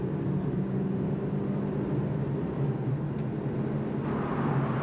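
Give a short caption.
Suzuki Swift Sport's 1.4-litre turbocharged four-cylinder engine, fitted with an upgraded turbo, running hard with a steady engine note, heard from inside the cabin with road noise.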